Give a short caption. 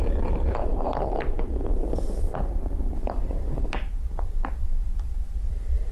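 Big wooden balls rolling along a wooden marble-run track: a steady low rumble with frequent sharp knocks as they cross the joints between track pieces and strike each other.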